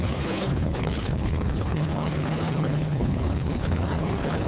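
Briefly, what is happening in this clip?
Hexacopter's electric motors and propellers droning steadily, a low hum that shifts slightly in pitch as the motors adjust, with wind rushing over the onboard microphone.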